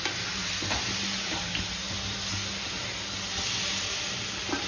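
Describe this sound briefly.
Chicken curry frying in a pan, sizzling steadily while it is stirred, with a few sharp clinks of the spoon against the pan. A steady low hum runs underneath.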